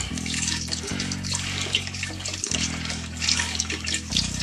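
Chicken broth poured in a steady stream from a carton into the liquid already in an electric pressure cooker's inner pot, a continuous splashing trickle. Low held tones sit underneath, shifting pitch every second or so.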